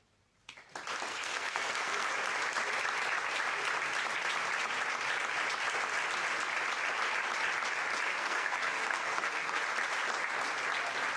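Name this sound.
applause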